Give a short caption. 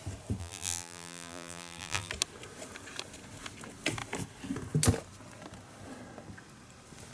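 Kittens scrambling and wrestling on a carpeted cat tower: irregular scratching, rustling of claws and paws on carpet and sisal, and small knocks.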